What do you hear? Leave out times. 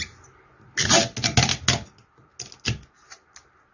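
Clear adhesive tape pulled off a desk tape dispenser in several short rips, with taps and rubbing between them as the strips are pressed down over a paper label.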